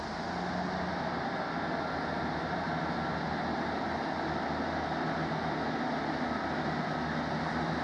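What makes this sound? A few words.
diesel train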